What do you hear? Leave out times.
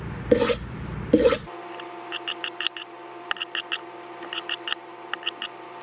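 Chef's knife being honed on a steel honing rod.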